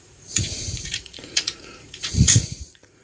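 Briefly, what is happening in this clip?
Steel screwdriver bits and shank clicking and rattling as they are handled and fitted into the handle of a PicQuic multi-bit screwdriver.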